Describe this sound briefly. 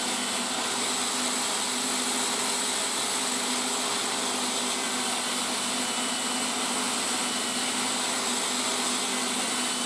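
Bench-clamped electric rotary tool spinning a felt buffing wheel, running steadily with a constant hum and high whine, while the edge of a leather sheath is burnished against the wheel.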